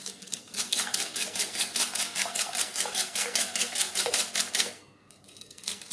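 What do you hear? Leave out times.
Wire whisk beating an egg-and-milk custard mixture in a glass bowl.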